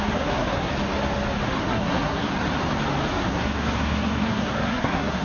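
Heavy armored police vehicles driving past, their engines giving a steady low hum over road noise.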